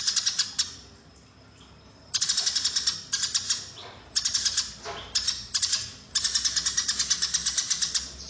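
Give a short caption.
Eurasian tree sparrow giving its agitated 'fighting' chatter.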